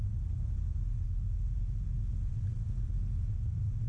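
Steady low rumble of an angkot minibus's engine and road noise, heard from inside the cabin while it drives.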